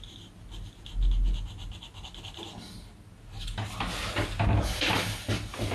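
Graphite pencil hatching on paper: quick, faint scratching strokes laying down dark shading, getting denser and louder in the last couple of seconds.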